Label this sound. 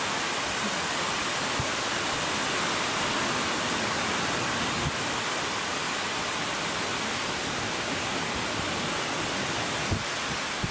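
thunderstorm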